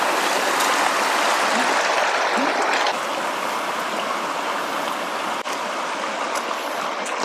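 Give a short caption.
A shallow, boulder-strewn river rushing over stones: a loud, steady wash of water.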